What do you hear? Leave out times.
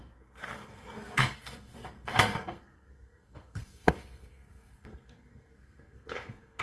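Water spraying inside a Whirlpool dishwasher during its wash, heard from inside the tub: irregular bursts of hiss and splashing against the dishes and racks that come and go, with short quieter gaps between.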